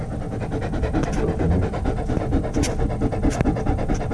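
German Shepherd panting steadily right at the microphone, with rubbing from fur and handling and a few light clicks.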